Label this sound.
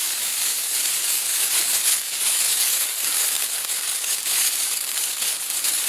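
space blanket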